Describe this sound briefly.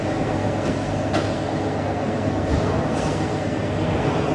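Steady mechanical drone of a car ferry's machinery, a mix of low hums, heard inside the enclosed car deck.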